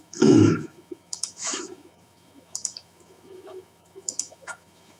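Computer mouse button clicks, scattered and short, several in small groups. One brief, louder noise comes about half a second in.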